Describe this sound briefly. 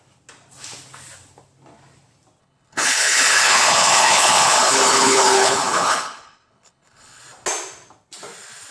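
Reciprocating saw cutting through the sheet-metal radiator support of a car, run in three bursts.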